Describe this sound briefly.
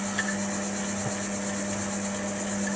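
Chester DB10 bench lathe running under power with a steady motor hum while tapping.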